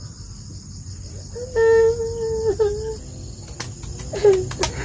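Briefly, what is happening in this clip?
Steady high-pitched insect chorus, with scattered sharp knocks and a few short high vocal sounds from a small child.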